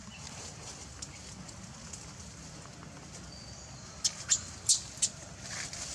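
Outdoor ambience with a steady high hiss; about four seconds in, four sharp clicks or snaps come in quick succession, a few tenths of a second apart.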